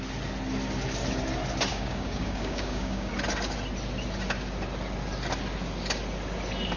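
Steady low mains hum and hiss of an old, worn lecture recording, with scattered sharp clicks. A man's voice sits faintly beneath the noise.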